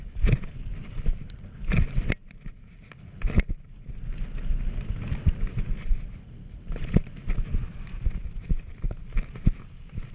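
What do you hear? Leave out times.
Kona Process mountain bike riding down a dirt track, heard from a camera on the rider.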